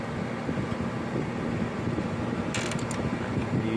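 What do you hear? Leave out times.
Late-1960s Sears Coldspot 18,600 BTU window air conditioner running and cooling, its new Fasco fan motor on the low setting: a steady rush of air with a low hum.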